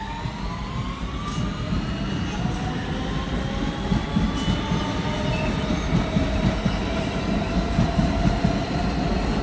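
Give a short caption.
R160B subway train with Siemens propulsion pulling out: the traction motors sing several steady tones.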